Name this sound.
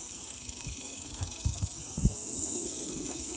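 footsteps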